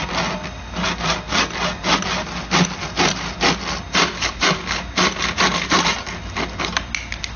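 Handsaw cutting through a black plastic notch on a stroller frame: steady back-and-forth rasping strokes, about three a second, then a few quick clicks near the end.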